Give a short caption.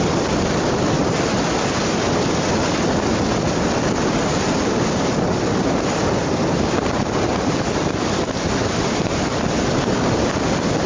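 Steady rush of road and wind noise from a Jeep driving along a highway at speed.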